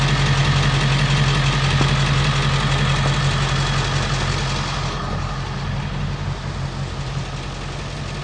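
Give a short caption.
Converted ambulance truck's engine idling steadily.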